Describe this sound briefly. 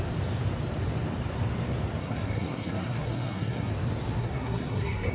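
Steady low outdoor background hum from a gathered crowd in a city plaza, with a few faint high bird chirps.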